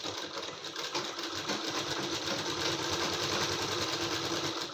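Sewing machine running steadily, stitching a folded neckline strip onto a blouse: a rapid, even clatter of stitches over a steady motor hum.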